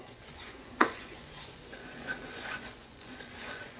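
Cloth rustling as a sword is slid and unwrapped from a black fabric sleeve, with one sharp tap about a second in.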